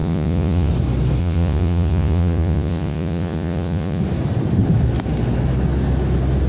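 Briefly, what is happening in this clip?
Rain heard from inside a car's cabin over a steady low rumble of the car on the road.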